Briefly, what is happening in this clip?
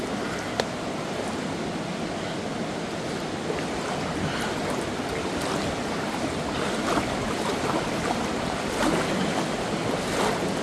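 The Alcantara river's water rushing steadily through the gorge, with brief splashes here and there.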